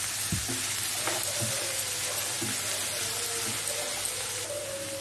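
Sliced onions, tomatoes, garlic cloves and cashews sizzling steadily in butter in a frying pan over a low flame. A spatula stirring the mix knocks and scrapes against the pan a few times.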